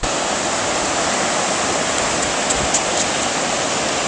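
Beach surf and wind as a steady rushing hiss on the camera's microphone, cutting in suddenly a moment in, with a few light ticks around the middle.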